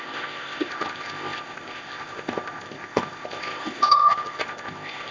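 Steady wind and water noise around a fishing boat, with scattered light knocks and a brief high-pitched tone about three and a half seconds in.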